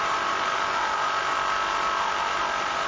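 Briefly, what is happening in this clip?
Fifty-year-old Johnson 2 HP Seahorse two-stroke outboard motor running steadily under way, an even, unbroken drone.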